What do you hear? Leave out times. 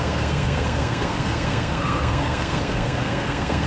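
Tennis ball being struck on an outdoor hard court, heard from a distance as a few sharp knocks over a steady low rumble.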